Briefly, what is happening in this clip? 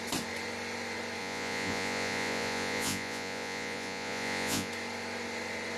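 Pneumatic brad nailer firing nails into half-inch wooden boards: about eighteen sharp shots at irregular intervals, some in quick pairs. A steady mechanical hum runs underneath.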